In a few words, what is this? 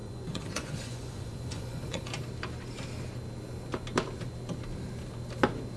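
wire handling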